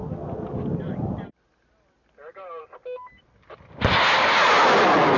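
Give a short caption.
Cesaroni O3400 98 mm solid-fuel rocket motor firing at liftoff.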